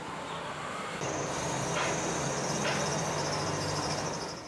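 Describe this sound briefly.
A motor vehicle passing.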